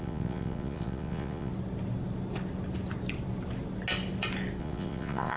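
A metal fork clinking and scraping against a ceramic bowl, twice in the second half, the second the louder and sharper, over a steady low hum.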